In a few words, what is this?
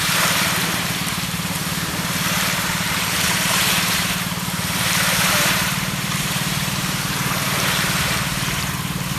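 ocean waves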